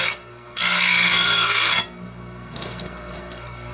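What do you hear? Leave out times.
Oregon 410-120 bench chain grinder sharpening 3/8 semi-chisel chainsaw chain.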